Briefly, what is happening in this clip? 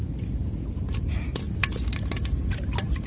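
Shallow water trickling and splashing around a wet gill net as it is handled.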